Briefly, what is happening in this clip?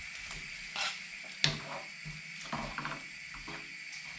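Light, scattered knocks and scrapes of kitchen utensils: a knife cutting on a wooden chopping board and a wooden spoon stirring in a frying pan.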